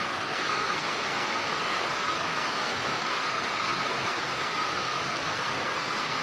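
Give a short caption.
Heavy rain pouring onto a flooded concrete yard and roofs, a dense, steady hiss. A thin steady tone sits underneath.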